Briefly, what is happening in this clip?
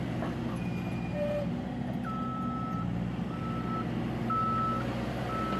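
Caterpillar 416D backhoe loader's diesel engine running steadily as the machine drives and manoeuvres.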